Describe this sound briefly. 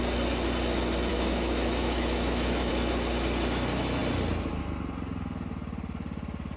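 Woodland Mills HM-126 bandsaw sawmill's gasoline engine running hard as the blade cuts through a log.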